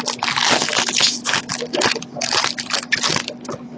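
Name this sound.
foil wrapper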